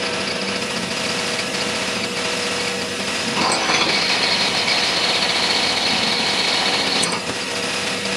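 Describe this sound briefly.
Milling machine running.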